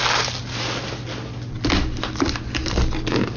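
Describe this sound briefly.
Plastic shrink wrap crinkling and tearing as it is peeled off cardboard journal boxes.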